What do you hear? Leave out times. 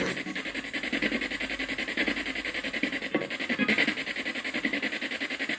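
Ghost-box style radio sweep played through a small speaker.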